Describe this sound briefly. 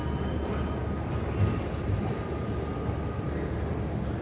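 Steady low rumble of an electric commuter train at the underground platform below.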